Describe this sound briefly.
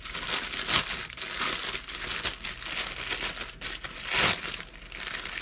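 Clear plastic bag crinkling steadily as a horse anatomy model is pulled out of it by hand.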